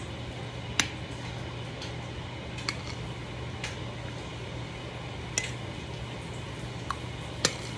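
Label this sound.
cutlery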